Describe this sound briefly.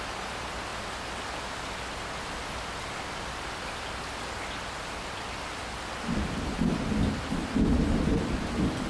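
Heavy rain splashing onto a flat surface with standing water, a steady hiss.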